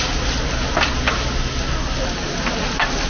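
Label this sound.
griddle spatula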